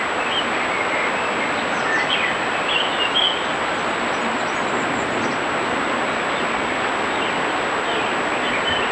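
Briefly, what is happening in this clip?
Wild songbirds calling in short, scattered chirps.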